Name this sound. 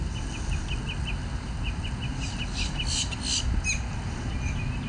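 bird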